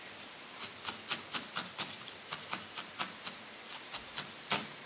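Multi-needle felting tool stabbing repeatedly into wool: a run of faint, quick ticks, about four a second, starting about a second in, with one louder tick near the end.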